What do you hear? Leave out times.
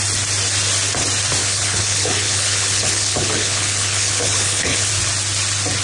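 Chicken pieces with sliced onion and garlic sizzling in oil in a frying pan, stirred with a wooden spatula that scrapes and knocks against the pan now and then.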